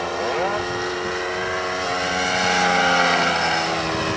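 HP VT21 four-stroke model aircraft engine, which has a rotary valve in the head, running at full throttle as the RC plane flies past. A steady drone that grows louder to a peak about three seconds in, then fades.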